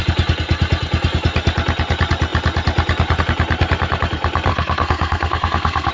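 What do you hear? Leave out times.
Bajaj Pulsar 150's single-cylinder engine idling steadily with even exhaust beats.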